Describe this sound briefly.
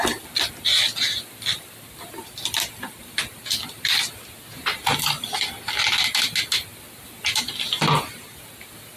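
Light, scattered clicks and taps of small craft decorations being handled and pressed into place.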